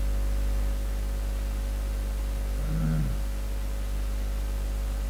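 Steady electrical mains hum, a low buzz with a ladder of even overtones, carried on the microphone signal. A short murmur of a man's voice about three seconds in.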